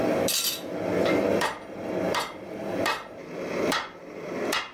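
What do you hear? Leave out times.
Hot spring steel forged by hand hammer on an anvil.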